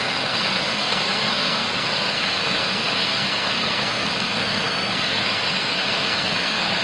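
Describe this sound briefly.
Handheld propane torch.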